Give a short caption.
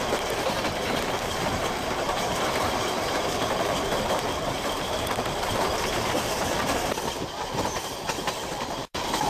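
Narrow-gauge railway carriage running along the line, heard through its open window: a steady rumble and rattle of wheels on rails with frequent sharp clicks.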